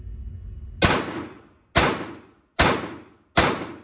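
A semi-automatic pistol fired five times at a slow, even cadence, a little under a second between shots, each report ringing on in an enclosed indoor range. This is the deliberate pace the range asks for in place of rapid fire.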